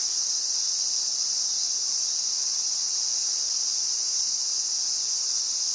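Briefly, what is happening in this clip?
Dense chorus of cicadas, a continuous high-pitched hiss that holds steady without pause.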